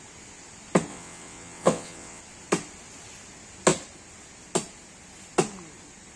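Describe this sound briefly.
Tree branches being chopped with a hand blade.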